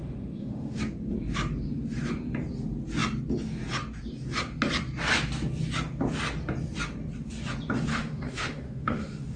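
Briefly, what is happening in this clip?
Metal putty knife pressing and scraping wood filler paste into a wooden tabletop.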